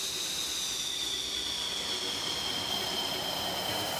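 JF-17 Thunder's single Klimov RD-93 turbofan running at taxi power as the jet rolls past and away. It makes a steady high whine over a rushing hiss, and the whine slowly drops a little in pitch.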